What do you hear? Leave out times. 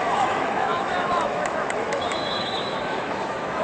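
Arena crowd at a wrestling bout: many voices shouting and cheering over one another.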